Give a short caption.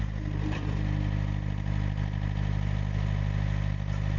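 2005 John Deere 110 tractor loader backhoe's diesel engine running steadily as the front loader is raised and the bucket tilted.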